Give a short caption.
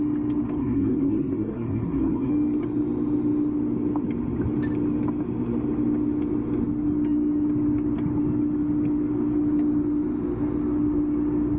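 Steady mechanical hum of an aquarium tank's water-circulation machinery, heard underwater, with one strong low steady tone.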